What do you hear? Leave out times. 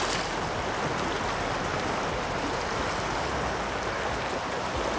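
Steady rush of a shallow river running over gravel.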